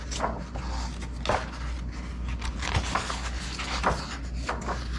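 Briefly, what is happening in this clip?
Paper pages of a book being turned one after another by hand, rustling and flapping with many short, crisp crackles. A steady low hum runs underneath.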